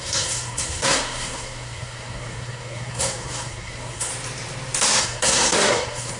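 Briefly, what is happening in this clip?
Cardboard shipping box and its packaging being handled and cut open with scissors.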